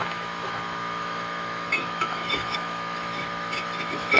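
Metal clinks and knocks as a brake rotor is fitted over the wheel hub's studs, thickest in the second half, over a steady mechanical hum.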